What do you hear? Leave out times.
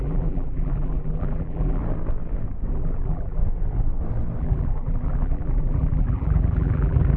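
Bell UH-1H Huey helicopters and an AH-1 Cobra passing overhead in formation: the loud, steady beat of their two-bladed main rotors with turboshaft engine noise.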